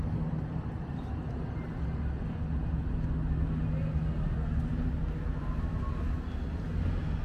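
Steady low mechanical hum and rumble with a constant droning tone, over a general outdoor background.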